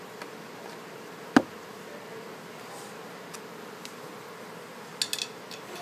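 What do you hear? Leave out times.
A large multi-pin cable connector clicking and knocking as it is pushed into a controller box's robot connector socket and screwed down, over the box's steady hum.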